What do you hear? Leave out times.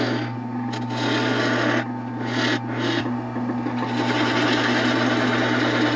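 Wood lathe running with a steady motor hum while a tool is held against the spinning Osage orange blank in on-and-off scraping strokes.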